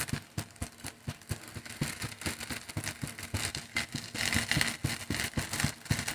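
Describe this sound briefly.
Batter-coated bread slices shallow-frying in a little oil in a non-stick pan.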